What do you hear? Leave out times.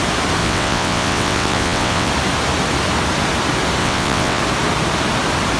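Heavy rain falling, a steady dense hiss.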